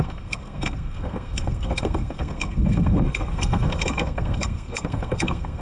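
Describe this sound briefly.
Golf push cart with a bag of clubs rolling over the grass.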